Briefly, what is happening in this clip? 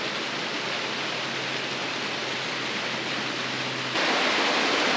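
Steady rushing of a waterfall and its stream in full flow.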